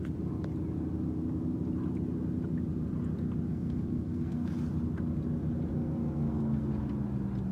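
A boat engine running steadily, its pitch dropping slightly near the end.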